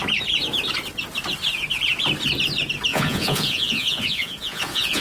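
A brooder full of young chicks peeping without pause, many short high cheeps overlapping, with a few short taps among them.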